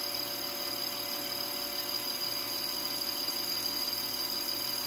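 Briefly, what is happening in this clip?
Metal lathe running while a boring bar cuts inside an aluminum transmission adapter housing: a steady machine hum with a high whine.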